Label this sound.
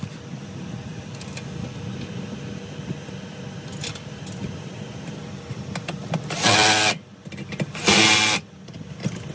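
cordless drill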